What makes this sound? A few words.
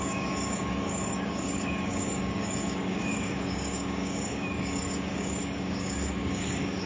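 insect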